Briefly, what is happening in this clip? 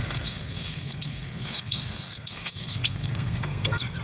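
Baby long-tailed macaque squeaking.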